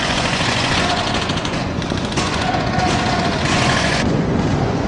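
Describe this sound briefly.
Airsoft guns firing several short fully-automatic bursts, each a rapid, evenly spaced clatter of shots.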